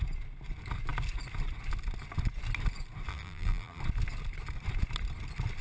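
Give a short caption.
Downhill mountain bike ridden fast over a rough, rocky dirt trail: a steady low rumble with a rapid, irregular clatter of knocks and rattles from the bike over the rough ground.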